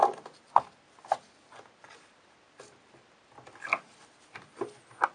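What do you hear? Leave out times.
Rusty steel scissors and a wire being handled in a plastic tub of water, set up for electrolysis rust removal: irregular sharp clicks and taps of metal against plastic, starting with a brief clatter.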